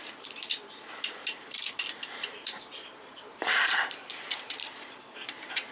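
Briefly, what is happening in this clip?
Ratchet wrench clicking in short runs as the main bearing cap bolts of a VW VR6 engine block are broken loose with a triple-square bit.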